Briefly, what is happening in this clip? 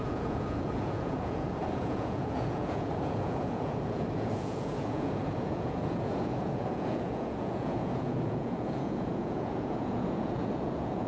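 SEPTA Broad Street Line subway train pulling out of the station.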